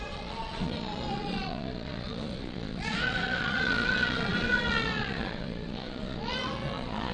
Home Plus, Gimhae-si - Crying children
At the mall, Crying children